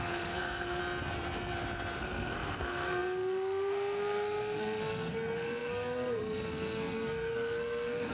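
Yamaha R6's inline-four engine running at high revs on track in third gear. Its pitch sags slightly, then climbs steadily under throttle for about three seconds and dips briefly. It climbs again for a couple of seconds, then falls away slowly as the throttle eases off, with a short blip.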